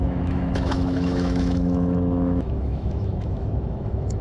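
A motor running with a steady hum over a low rumble, cutting off suddenly about two and a half seconds in.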